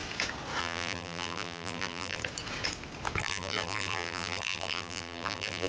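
A man chewing and smacking his lips close to the microphone while eating pork curry and rice by hand: a string of short, irregular mouth clicks and smacks.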